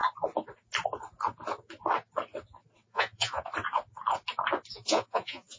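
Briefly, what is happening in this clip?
Close-miked wet chewing and crunching of spicy apple snail salad and raw vegetables.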